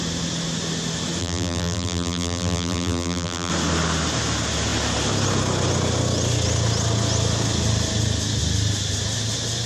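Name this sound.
vehicle engine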